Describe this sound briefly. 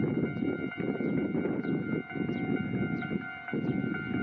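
Toyohashi Railway 1800 series electric train approaching on the track.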